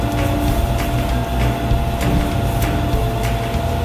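Cotton yukata fabric and a waist cord rustling as they are handled and tied at the waist, with several short scratchy sounds over a steady low hum.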